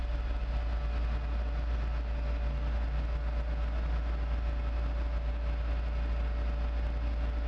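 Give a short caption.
Truck-mounted MPG 285 TM knuckle boom crane running steadily, its truck engine humming with a steady whine over a heavy low rumble.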